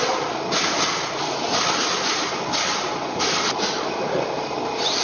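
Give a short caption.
A steady hiss of background noise, with a screw gun driving drywall screws into a gypsum board on steel studs in short, repeated bursts through the later part.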